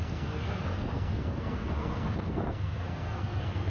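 Auto-rickshaw (tuk-tuk) engine and road noise heard from inside the cab while it drives through traffic: a steady low rumble, with some wind on the microphone.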